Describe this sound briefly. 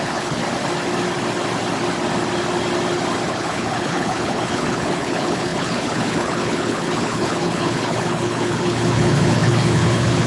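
Chemcut 547 XL conveyorized developer running: a steady whir of its pumps and filtration with a constant hum.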